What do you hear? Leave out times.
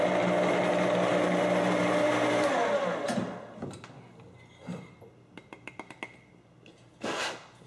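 Milling machine running with an end mill cutting through aluminium extrusion: a steady machine whine.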